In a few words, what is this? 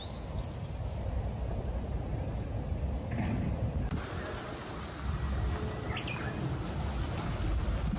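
wind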